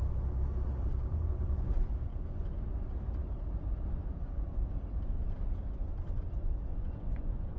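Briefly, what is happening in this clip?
Inside a Volvo semi-truck's cab at highway speed: a steady low rumble of the diesel engine and road noise.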